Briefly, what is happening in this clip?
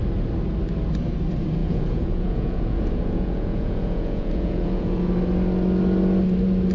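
2014 Suzuki Swift Sport's 1.6-litre four-cylinder engine accelerating, its revs climbing slowly.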